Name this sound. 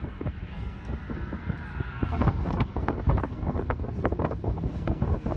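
vehicle engine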